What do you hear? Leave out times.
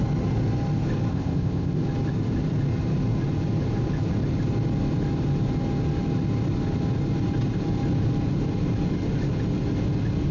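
Boeing 777-300ER's GE90 turbofan engines heard from inside the cabin, spooling up to takeoff thrust.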